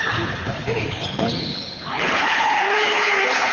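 A basketball dribbling on a hardwood gym floor under shouting voices from players and spectators, echoing in the gym. The crowd noise grows louder about two seconds in.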